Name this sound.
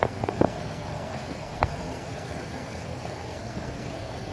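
waterfall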